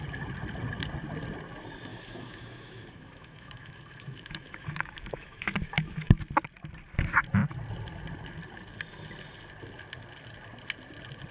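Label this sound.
scuba bubbles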